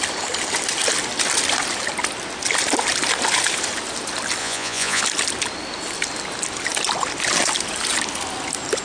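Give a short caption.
A hooked trout splashing at the water's surface in irregular bursts while it is played and drawn into a landing net, over a steady trickle of flowing water.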